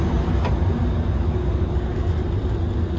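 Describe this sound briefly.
A ferry's engines running with a steady low rumble and hum, heard on board.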